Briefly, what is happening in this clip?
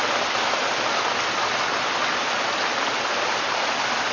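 Steady rush of running water in a polar bear pool, even throughout, with no distinct splashes standing out.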